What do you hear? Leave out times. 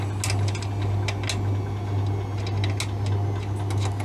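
Light, irregular metallic clicks and ticks of a new steel bolt being turned by hand into a threaded mounting hole on a Honda CB200's frame, over a steady low hum.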